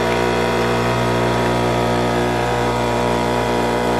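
DeLonghi Perfecta espresso machine's pump running with a steady, even hum during its descaling cycle, pushing descaling solution out through the spout into the jug.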